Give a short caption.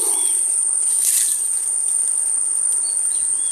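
Steady, high-pitched trilling of insects in marshy vegetation.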